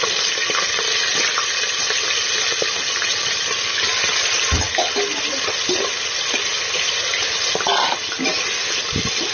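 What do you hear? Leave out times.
Raw mutton frying in very hot, smoking oil in an aluminium pressure cooker: a loud, steady sizzle as the meat goes in and is stirred.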